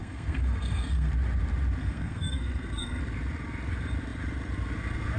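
Small air-cooled single-cylinder Yamaha dual-sport motorcycle engine running steadily as the bike rides a dirt trail, heard close from the rider's own bike, a little louder from about half a second in.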